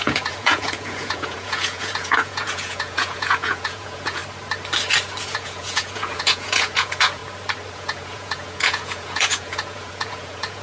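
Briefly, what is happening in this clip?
Hands working on a plastic toy truck chassis and small tools at a workbench: irregular clicks, taps and knocks of hard plastic parts.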